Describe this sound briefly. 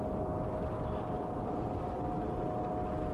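Eurocopter EC-155 helicopter in flight.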